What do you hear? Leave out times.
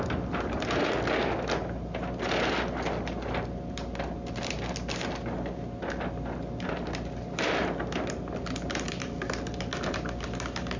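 Sticky clear hotfix tape being peeled up off a rhinestone flock template, lifting the rhinestones with it: irregular small clicks and ticks, with a few longer crackling peels.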